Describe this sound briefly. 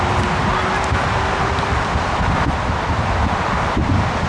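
Wind buffeting the camera microphone outdoors: a steady low rumble and flutter.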